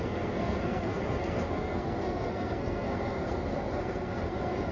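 Vintage EMD streamlined diesel locomotives idling: a steady, even engine rumble with a faint steady whine over it.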